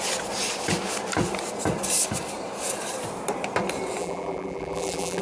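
Scattered light clicks and taps with rubbing in between, from hands handling black plastic downpipe fittings: a push-fit elbow on a strap-on boss.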